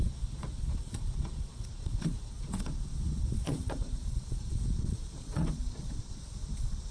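Windshield wiper arm and blade being handled as the blade comes off the arm's hook: two sharp plastic-and-metal clicks about two seconds apart, with lighter ticks around them.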